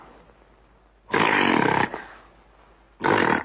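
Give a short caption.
Gorilla vocalizing: four rough calls.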